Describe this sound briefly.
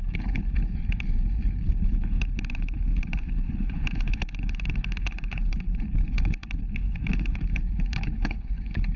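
Bicycle riding on a leaf-covered dirt forest trail: a steady low rumble of wind on the microphone and tyres on the ground, with frequent sharp clicks and rattles as the bike goes over bumps.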